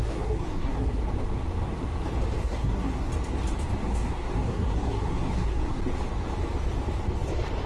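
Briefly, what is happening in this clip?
ICF passenger coach running along the track, heard from its open doorway: a loud, continuous rumble of wheels on rail with the clickety-clack of rail joints.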